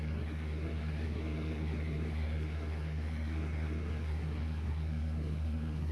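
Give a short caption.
Light high-wing aircraft's engine and propeller droning steadily at cruise, heard from inside the cabin.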